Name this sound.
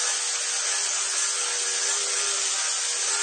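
hammer; belt grinder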